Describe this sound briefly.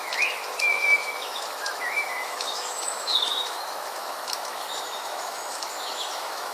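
Water trickling steadily over the pebbles of a garden bowl fountain.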